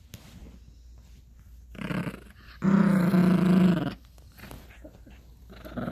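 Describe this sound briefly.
Yorkshire terrier puppy play-growling while tugging a plush toy.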